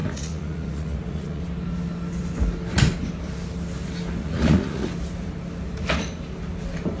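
A few short knocks and thumps over a steady low hum, the sharpest about three seconds in and a duller one near five seconds.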